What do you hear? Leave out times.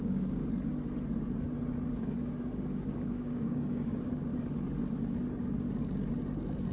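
Small boat's engine running steadily, with an even low hum.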